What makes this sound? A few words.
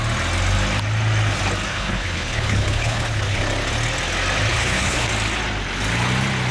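engine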